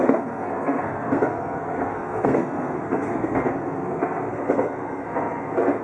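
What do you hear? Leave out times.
Inside the cab of a KiHa 200 diesel railcar under way: the steady drone of its diesel engine and running gear, with the repeated clickety-clack of the wheels passing over rail joints.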